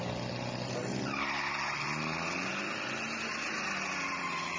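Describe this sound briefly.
Toyota Fortuner turbodiesel SUV doing a burnout.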